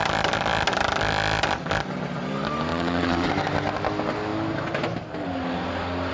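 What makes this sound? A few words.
car engine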